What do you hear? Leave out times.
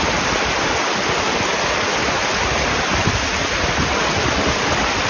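Steady rush of flowing river water, a continuous even noise with no breaks.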